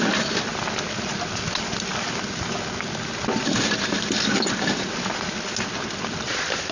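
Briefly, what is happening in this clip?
Cooking in a pan on a small stove: scattered taps and clicks of utensils.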